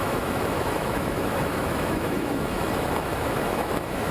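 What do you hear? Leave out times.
EPP-foam FPV model plane in flight, heard through its onboard GoPro: a loud, steady rush of air and propeller noise with a faint motor whine underneath.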